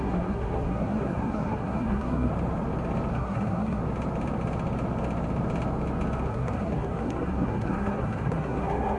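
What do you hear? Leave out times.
Running noise inside a moving bus: a steady low engine hum with road noise.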